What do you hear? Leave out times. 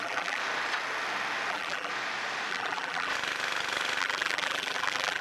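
Diesel engine of on-track engineering machinery running steadily, with a constant mechanical clatter and hiss.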